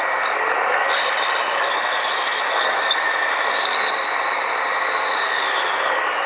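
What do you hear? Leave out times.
Rapid KL light-rail train running on its track, the sound sped up along with an eightfold timelapse.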